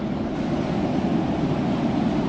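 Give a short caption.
Wind buffeting the microphone over the wash of the open sea, a steady rushing noise that swells in gusts and eases off.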